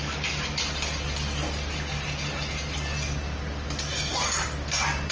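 Metal ladle and spatula scraping and clinking against a wok as curry is stirred, with scattered scrapes and a few louder knocks near the end, over a steady low hum.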